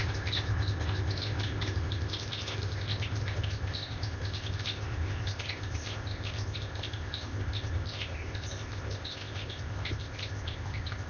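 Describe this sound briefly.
Vegetable fritters sizzling and crackling as they deep-fry in hot oil in a wok, with a steady low hum underneath.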